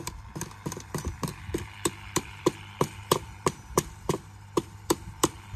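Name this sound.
hammer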